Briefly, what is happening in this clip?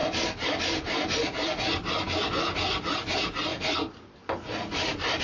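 Flat hand file rasping across a buffalo horn handle in rapid back-and-forth strokes, shaping the horn down to fit the stick.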